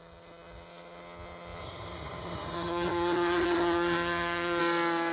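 NGH GT9 Pro 9cc single-cylinder two-stroke gasoline engine on a model aeroplane, turning an APC 12.25x3.75 propeller at part throttle during a slow, low flypast. The steady drone grows louder, peaks about three and a half seconds in as the plane passes close, then begins to fade.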